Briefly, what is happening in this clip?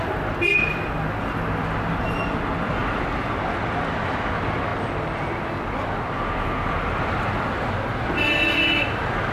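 Street traffic heard from inside a moving car: the engine runs under steady road noise.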